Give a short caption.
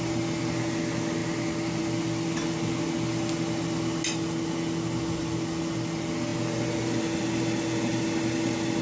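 Breaded shrimp deep-frying in hot oil in a saucepan: a steady sizzle with scattered small pops. A constant mechanical hum from a kitchen appliance or fan runs underneath and is the loudest sound.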